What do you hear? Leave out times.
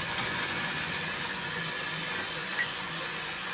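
Steady hiss of steam escaping from a Welshpool and Llanfair narrow-gauge steam locomotive, No. 1, standing at close range.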